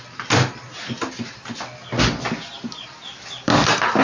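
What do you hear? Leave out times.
Knocks, taps and clinks of a spoon, a ceramic mug and a small plastic Yakult bottle being handled on a table.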